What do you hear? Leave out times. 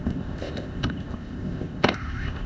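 Steady low rumble of water and wind around a kayak on open sea.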